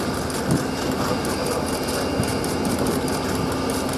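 Steady engine drone of aircraft or ground equipment running on an airfield apron, with a constant low hum throughout.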